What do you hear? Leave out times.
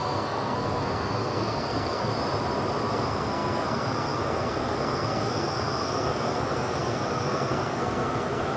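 A 3000 kW six-pole slip-ring induction motor running up to speed under a soft start. Loud, steady rushing noise carries several whines that climb slowly and evenly in pitch as the rotor accelerates toward its 993 rpm maximum; the highest whine is the strongest.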